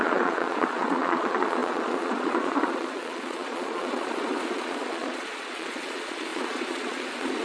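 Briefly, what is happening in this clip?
Thunderstorm: continuous rain with thunder.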